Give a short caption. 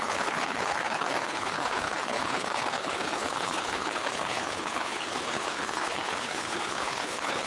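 Heavy rain falling steadily on the ground, with runoff water running through an earthen ditch and over small stone check dams.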